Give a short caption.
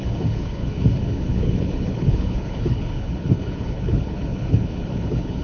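Hurricane wind and heavy rain buffeting a moving car.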